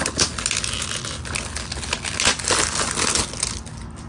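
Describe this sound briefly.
Plastic shrink-wrap being peeled and torn off a Blu-ray case, crinkling and crackling, with a few sharp cracks.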